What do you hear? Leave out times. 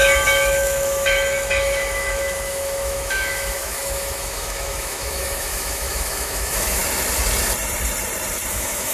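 1882 Baldwin narrow-gauge steam locomotive on the move.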